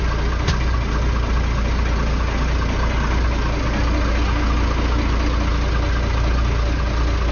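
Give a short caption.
A fishing boat's engine running steadily, with a constant low drone.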